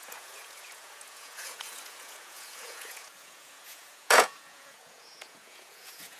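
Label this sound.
ambience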